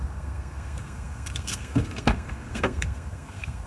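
A few clicks and knocks as the door of a 1994 Ford Ranger pickup is opened and someone climbs into the cab, over a low rumble.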